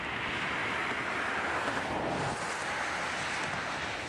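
Distant double-stack intermodal freight train rolling past, a steady roar that swells a little through the middle and eases off.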